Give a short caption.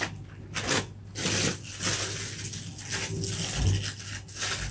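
Plastic packaging rustling and crinkling as it is handled and opened.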